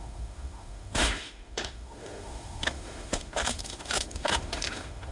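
A single .22 Long Rifle shot from a bolt-action rifle about a second in, with a fainter knock about half a second later. This is followed by a run of short sharp metallic clicks as the bolt is worked.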